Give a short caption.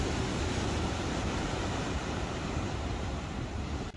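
Ocean surf breaking and washing over the beach, with wind rumbling on the microphone.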